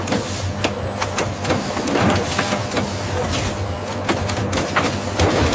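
Automated packaging-line machinery running: a steady low hum under frequent clicks and short motor whirs, with louder knocks at the start and about five seconds in.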